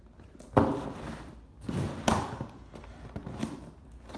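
Cardboard shipping box being handled and pried open: two sharp knocks, about half a second in and about two seconds in, with scraping and rustling of the cardboard between.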